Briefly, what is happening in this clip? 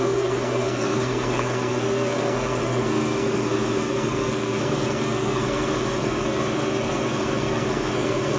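Electric tabletop cotton candy machine running: its motor spins the heated sugar head with a steady hum while flavoured sugar is spun out into floss.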